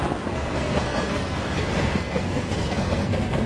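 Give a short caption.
Freight cars of a long mixed freight train rolling steadily past, with the continuous rumble of the cars and wheels clacking over rail joints.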